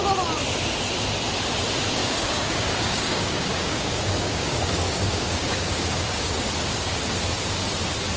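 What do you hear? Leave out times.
Steady rush of a creek cascading over boulders.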